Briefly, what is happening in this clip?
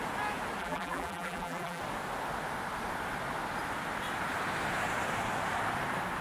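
City road traffic going past a bicycle: a steady wash of tyre and engine noise.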